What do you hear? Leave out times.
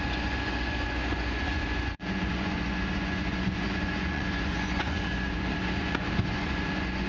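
Mercedes Econic refuse truck with a Faun Rotopress body running at the kerb, a steady engine hum with a constant high whine from its packing machinery, and a few light clanks.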